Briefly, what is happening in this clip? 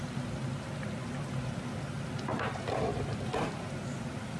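Chicken pieces cooking in sauce in a non-stick frying pan, a steady sizzle and bubbling over a low hum.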